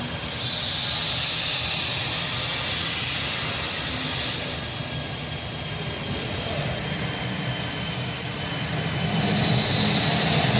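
Hydraulic power unit of an Ermaksan press brake running: an electric motor and pump giving a steady mechanical hum with a high hiss, growing louder near the end.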